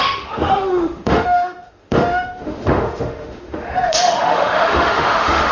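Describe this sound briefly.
Pro-wrestling match: wrestlers shouting and fans calling out, broken by a few thuds of bodies hitting the ring mat.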